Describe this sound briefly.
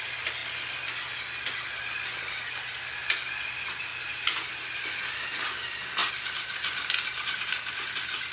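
Battery-powered TrackMaster toy train running on plastic track: its small motor and gearbox whir steadily, with irregular sharp clicks and ticks throughout.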